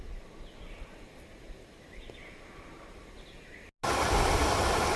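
A few faint bird chirps over quiet outdoor wind hum, then, after a sudden cut about four seconds in, a loud steady rush of a stream pouring over a small weir.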